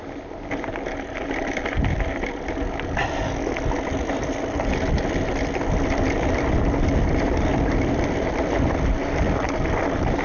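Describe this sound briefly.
Mountain bike rolling fast over dirt and rocky singletrack: tyre noise on the gravel with the bike rattling and thudding over bumps, and wind rumbling on the microphone.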